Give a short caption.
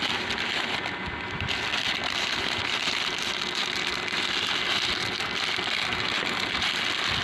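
Clear plastic packaging crinkling and rustling in the hands as a paracord handle is taken out of its bag. It comes in stretches.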